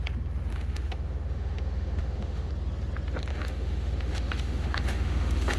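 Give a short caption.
Scattered crunches and crackles of footsteps and brushing on a dry, stick-strewn forest floor, over a steady low rumble.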